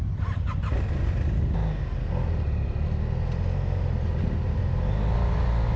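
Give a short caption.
Motorcycle engine running as the bike rides off at low speed: a steady low rumble, with the engine note rising and falling a little.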